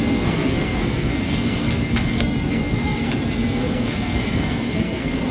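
KRL commuter electric train (ex-JR 205 series) rolling slowly through the station: a steady low rumble and hum with a few faint clicks from the wheels.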